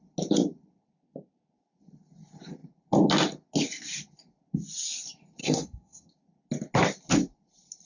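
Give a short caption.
Irregular handling noises: a clear acrylic quilting ruler slid and set down on a cutting mat, and cotton fabric rustling as the bag is gathered up, with a few sharp knocks among them.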